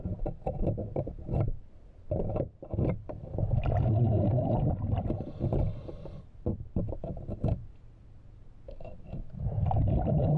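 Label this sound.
diver bubbles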